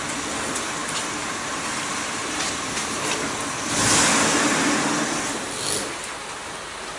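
A motor vehicle engine idling steadily with road traffic behind it; a passing car swells up about three and a half seconds in and fades a couple of seconds later.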